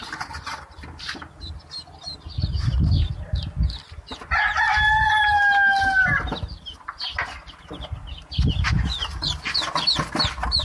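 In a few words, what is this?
chicks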